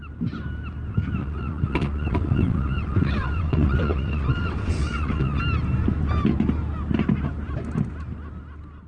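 Sheep crammed in a livestock truck: scattered knocks and coughs, and a short sneeze about five seconds in, over a steady low hum. Through the first six seconds runs a quick series of short, high, honking squeaks, two or three a second, fading out after that.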